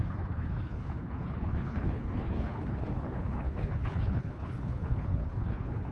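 Wind buffeting the microphone: a loud, steady, gusting rumble.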